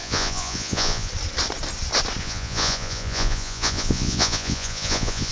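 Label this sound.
footsteps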